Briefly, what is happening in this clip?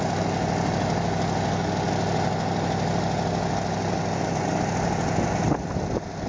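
1977 Lincoln Continental Town Car's carbureted 460 V8 idling steadily on a cold start, heard at the exhaust, held at high idle by the choke.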